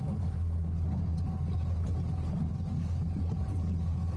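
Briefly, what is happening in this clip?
Boat's outboard motor running steadily at low speed, a constant low hum.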